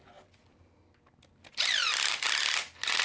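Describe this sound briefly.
A 2.5 mm driver running small screws into the plastic front fender of an RC motorcycle.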